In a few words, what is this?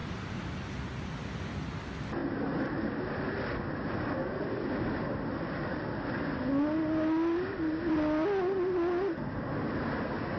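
leaf blower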